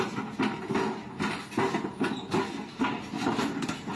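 Escalator running with its steps clanking in a steady rhythm, about two knocks a second, each with a short squeak.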